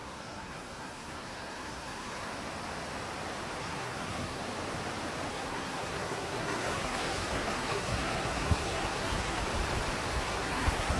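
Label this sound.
stream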